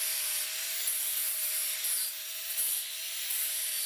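Angle grinder with an abrasive disc grinding down weld joints on a square steel-tube seat frame. It runs steadily under load, a harsh scraping with a constant motor whine underneath.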